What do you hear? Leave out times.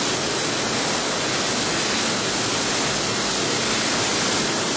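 Plastic agglomerator (densifier) running: a steady, dense rush of machine noise with a low steady hum underneath.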